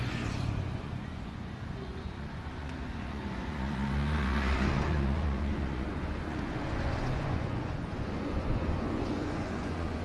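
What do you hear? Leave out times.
Road traffic going by.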